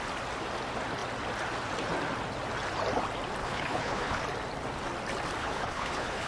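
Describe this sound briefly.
Mountain stream running, a continuous rush of water.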